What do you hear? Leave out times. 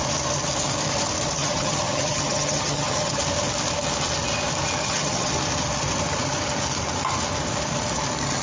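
Chopped garlic sizzling in hot oil in a frying pan: a steady frying hiss over a low steady hum, as the garlic fries for a tarka.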